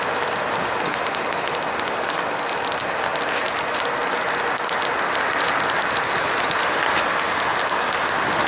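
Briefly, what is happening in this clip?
Dry grass burning, with many sharp crackles and pops over a steady hiss.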